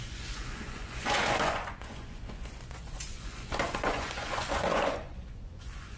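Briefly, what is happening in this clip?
Steel chisel scraping and chipping crusted rust and dirt off an old corroded knife blade on a hard surface: a run of short metal scrapes and clicks.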